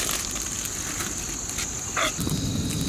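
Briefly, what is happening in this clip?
Night insects, crickets, trilling steadily at a high pitch.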